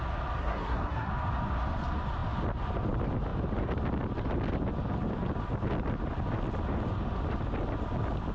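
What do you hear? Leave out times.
Steady wind rush over the microphone of a camera on a road racing bicycle at race speed.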